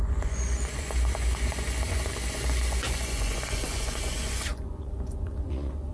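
Vape atomizer on a tube mod firing during a long draw: a steady sizzling hiss of the coil vaporising e-liquid as air is pulled through it, with faint crackles, cutting off suddenly about three-quarters of the way through. The coil is a very low-resistance build.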